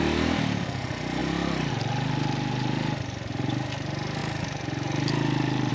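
Suzuki GS150 motorcycle's single-cylinder four-stroke engine running under load on a rough uphill dirt track, its note rising and falling with the throttle.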